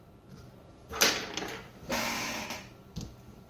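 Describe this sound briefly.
Small scattered metal clicks and taps of a tiny Allen wrench working the screws of an aluminum case end plate, with the case being handled.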